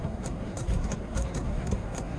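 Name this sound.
computer mouse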